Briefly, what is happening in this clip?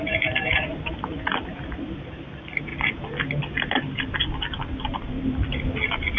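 A cat chewing and crunching food from a bowl, in bouts of quick crisp clicks with short pauses between.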